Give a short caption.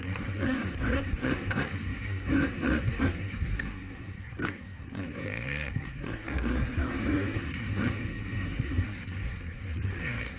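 KTM dirt bike engine under way, its revs rising and falling with the throttle, with frequent knocks and clatter from the bike over rough ground.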